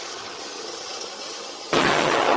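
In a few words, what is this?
firework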